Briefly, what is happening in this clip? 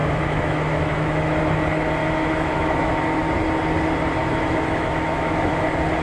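Running sound heard from inside a Seibu New 2000 series electric train with field-chopper control. The traction motor and gear hum falls slowly in pitch as the train eases its speed. Steady wheel-and-rail rumble and a constant high whine sit underneath.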